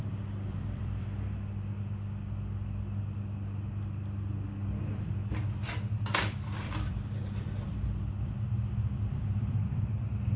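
A steady low machine hum, with a few short crisp crackles of cardboard being handled about five and a half seconds in.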